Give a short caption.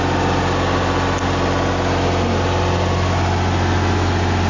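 Miller 400D welder-generator's diesel engine running steadily under load, carrying the house and a 4-ton air conditioner that has just started. It is a constant hum with a strong low tone.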